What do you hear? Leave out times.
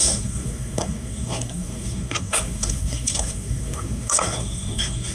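Steady low rush of air and fan hum from a Trane ducted split air conditioner running, with many irregular sharp clicks and taps over it.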